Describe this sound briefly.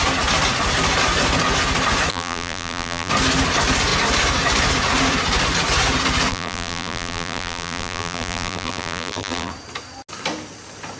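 Iseki compact tractor's diesel engine running steadily.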